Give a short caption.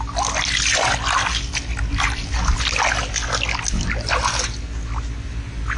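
Shallow muddy water splashing and sloshing in irregular bursts as hands and legs move through it grabbing at fish.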